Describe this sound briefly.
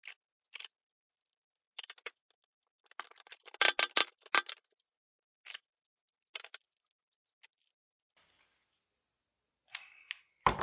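Scattered clicks and scrapes of a small metal spatula against a tin can and a steel workbench as adhesive is worked onto a wooden knife handle.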